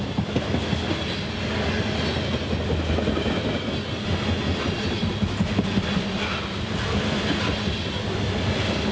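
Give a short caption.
Freight train rail cars (tank cars and covered hoppers) rolling past close by: a steady rumble with a constant clatter of steel wheels on the rails.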